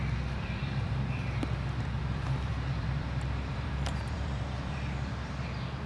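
Woodland outdoor ambience: a steady low rumble under faint short bird chirps that repeat about once a second, with a single sharp click about three and a half seconds in.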